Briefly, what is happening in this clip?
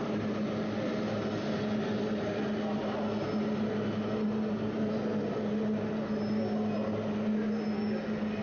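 A pack of kyotei racing boats' two-stroke outboard motors running together at racing speed.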